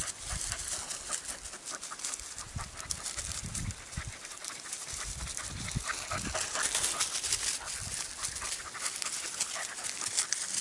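A hunting dog panting as it works the field, with faint crackling and rustling throughout.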